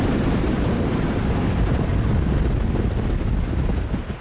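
Strong wind buffeting the microphone: a steady, dense low rumble.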